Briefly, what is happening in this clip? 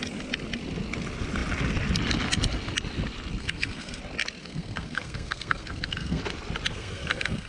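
Mountain bike riding fast down a dirt trail strewn with dry leaves: wind rushing over the camera microphone, tyres rolling over the dirt, and many sharp rattles and knocks from the bike over bumps.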